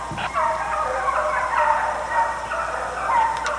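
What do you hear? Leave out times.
A pack of hunting hounds baying and bawling in the woods, many voices overlapping almost without a break.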